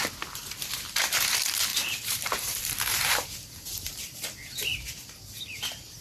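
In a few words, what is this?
leaf rustling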